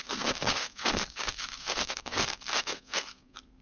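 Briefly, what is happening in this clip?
Bristles of a small artist's paintbrush brushed directly across a handheld recorder's microphones in short scratchy strokes.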